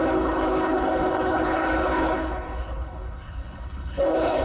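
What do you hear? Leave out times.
A diesel freight locomotive's air horn sounding the grade-crossing signal: a long blast, a short blast.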